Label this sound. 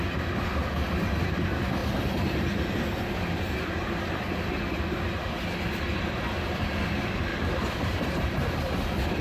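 freight train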